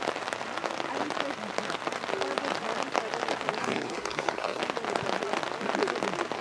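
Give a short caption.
Steady rain pattering, a dense hiss of many small drop hits, with faint distant voices underneath.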